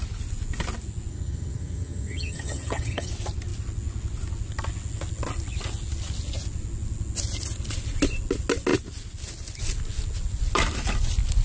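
Plastic bottles and a plastic basket being handled: scattered light clicks and taps, then a quick run of louder plastic clatters a little past the middle and one more knock near the end, over a steady low rumble.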